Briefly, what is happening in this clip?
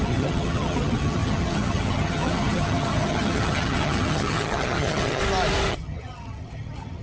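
Crowd babble of many people talking over steady low vehicle noise and a faint held hum.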